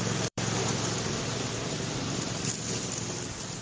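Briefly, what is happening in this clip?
Cub Cadet riding lawn mower's engine running steadily as it drives across grass.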